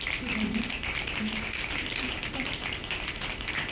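Audience snapping their fingers in a dense, steady patter of many quick sharp clicks, the poetry-slam sign of approval for a line.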